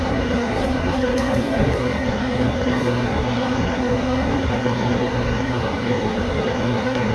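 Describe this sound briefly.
Microwave oven running: a steady, even hum over a constant hiss.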